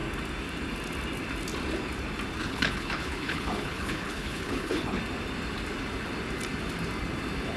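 Passenger coaches rolling slowly past the platform: a steady rumble and hiss, with a few sharp clicks of wheels over rail joints.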